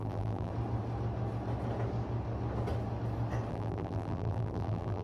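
A steady low hum with a constant rushing noise behind it, and a few faint clicks.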